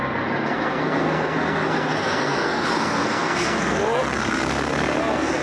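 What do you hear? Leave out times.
Heavy diesel trucks running close by.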